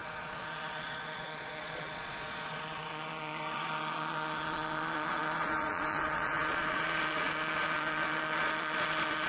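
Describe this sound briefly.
Radio-controlled scale model helicopter in flight, its engine and rotor running at a steady pitch.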